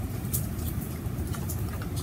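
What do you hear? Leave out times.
Muffled handling noise from a camera with its lens covered: a steady low rumble with scattered faint ticks.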